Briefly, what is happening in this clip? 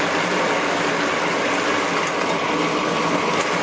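Nut-tapping machine running steadily as its motor-driven spindle turns a tap that cuts threads in steel nuts.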